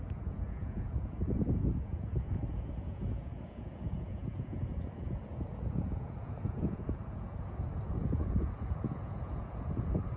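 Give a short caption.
Wind buffeting the microphone in uneven gusts, a loud low rumble.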